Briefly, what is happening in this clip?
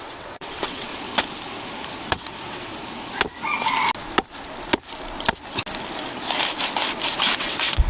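Cleaver chopping lemongrass stalks on a wooden chopping block: sharp, uneven knocks.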